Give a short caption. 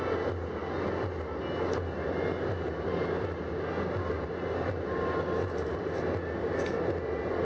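Steady drone of a car driving at highway speed, heard from inside the cabin: engine, tyre and wind noise running evenly throughout.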